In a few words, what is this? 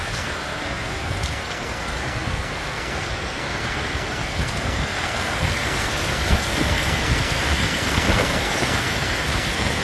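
rain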